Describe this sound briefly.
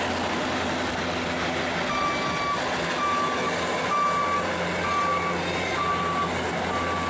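2015 Bobcat S590 skid steer loader's 66 hp turbo diesel running steadily as the machine drives on gravel. Its backup alarm beeps in short runs.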